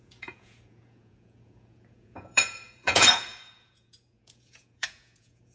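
Glass pot lid taken off a skillet and set down: a few clinks, the loudest clatter about two and a half seconds in, ringing briefly.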